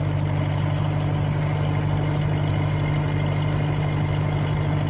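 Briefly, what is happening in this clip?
Engine idling steadily: an unchanging low hum with no change in speed.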